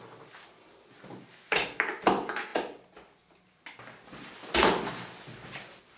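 Scattered knocks and clunks: a quick cluster about two seconds in and a single heavier one near five seconds.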